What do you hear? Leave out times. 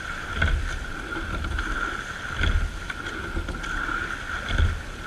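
Rowing shell under way.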